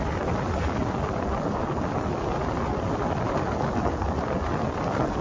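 Steady low rumble of wind buffeting the microphone over the road noise of a vehicle driving on a wet road.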